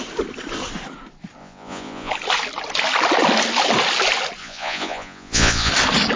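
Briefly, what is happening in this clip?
Water splashing and sloshing in irregular bursts as a hooked wels catfish thrashes at the surface beside an inflatable boat.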